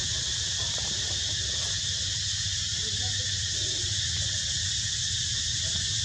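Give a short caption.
A steady, high-pitched insect chorus drones on without a break, with a low, even rumble underneath.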